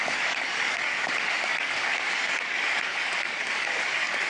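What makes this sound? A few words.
applause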